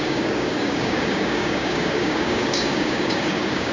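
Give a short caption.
Cabin sound of a KiHa 47 diesel railcar rolling slowly alongside a station platform: a steady rumble of engine and running gear.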